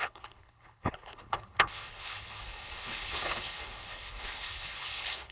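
A few sharp clicks, then a steady hiss of compressed air blowing stone dust off a carved expanded-obsidian bear, cutting off near the end.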